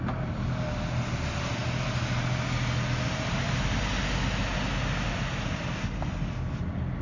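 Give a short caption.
LS XR3135 compact tractor's diesel engine running steadily, with the hiss of its front-loader brush broom sweeping grit off the pavement. The hiss swells and fades in stretches, and a few short rising whines come through.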